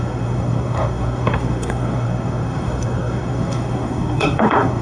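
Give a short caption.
A few light clinks and taps of a measuring spoon and small kitchen dishes being handled while dry ingredients are measured into a food processor bowl.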